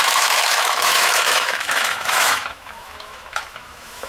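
Clear plastic zip bags full of plastic nail swatch sticks crinkling and rustling as they are gripped and lifted, for about two and a half seconds before fading out. A single light click comes near the end.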